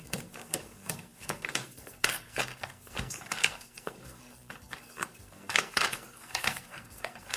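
Irregular small clicks and plastic knocks as the top-cover screws of a Poulan P3314 chainsaw are backed out with a screwdriver and the plastic top cover is worked loose and lifted off.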